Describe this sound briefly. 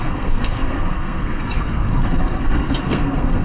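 Boat's motor running with a steady low rumble, with scattered clicks and knocks from fish and the hooked line being handled on the deck.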